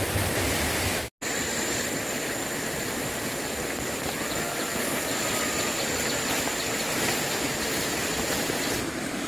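Steady background hiss of ambient outdoor noise, cut off for an instant about a second in. After the cut a thin, high steady whine joins it and stops near the end, with a few faint chirps in the middle.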